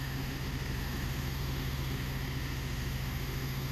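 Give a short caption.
A pressure washer's small engine running steadily under the hiss of the spray jet hitting brick.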